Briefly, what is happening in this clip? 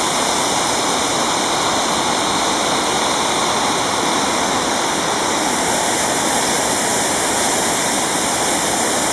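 Small waterfall pouring over a rock ledge into a pool, with the fast-flowing river below it: a steady rush of water.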